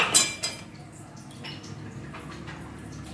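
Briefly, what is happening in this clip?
A few clinks and knocks of a metal spatula against an aluminium kadai.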